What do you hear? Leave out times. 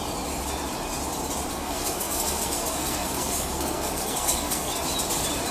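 Steady low background rumble.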